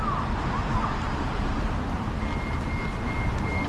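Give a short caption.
Downtown street traffic noise, a steady low rumble.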